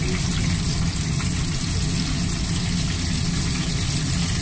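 Chicken karaage deep-frying in a pan of hot oil: a steady sizzle with small crackles.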